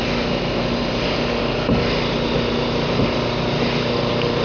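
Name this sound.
boat motor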